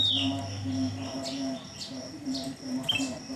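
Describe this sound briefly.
Ruby-throated bulbul (kutilang emas) giving short, sharp chirps.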